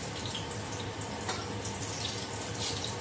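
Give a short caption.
Battered pieces frying in hot oil in a wok on a gas stove, a steady hiss over a constant low hum, with brighter bursts of hiss a few times as pieces are lifted out with a ladle.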